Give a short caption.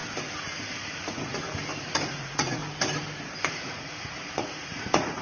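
Chopped onions and tomatoes sizzling in oil in a metal kadai, with a steady hiss.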